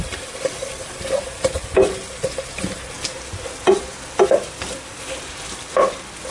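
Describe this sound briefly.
A spatula stirring sliced onions in a pan, with irregular sharp knocks of the spatula against the pan over a faint sizzle of the onions cooking.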